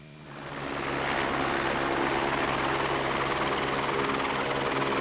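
Steady drone of a helicopter's engine and rotor, heard from inside the cabin, fading in after about a second of silence.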